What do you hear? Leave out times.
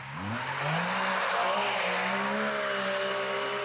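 MG Metro 6R4 Group B rally car's 3-litre V6 driven hard past at speed, its revs climbing and dropping again and again through gear changes and lifts. The revs dive sharply just before the midpoint.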